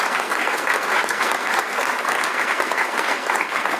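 Audience applauding, dense steady clapping from a room full of people.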